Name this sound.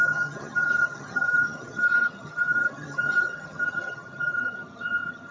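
reversing alarm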